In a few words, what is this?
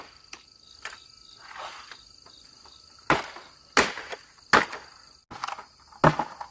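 strikes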